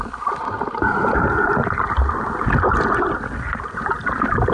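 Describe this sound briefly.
Swimmers kicking and splashing, heard under water: muffled churning and bubbling that surges and falls irregularly, with dull thumps.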